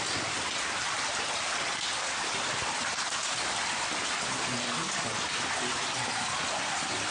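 Steady hiss of water running through a cave, with a few sharp drips scattered through it.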